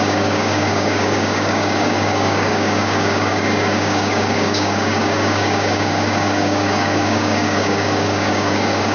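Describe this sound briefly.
Steady electrical hum of reef aquarium equipment: a constant low drone with an even hiss above it, unchanging throughout.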